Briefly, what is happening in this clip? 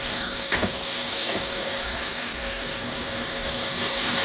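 Chicken breasts sizzling on the preheated grill grate of a Kalorik Maxx air fryer oven in grill mode.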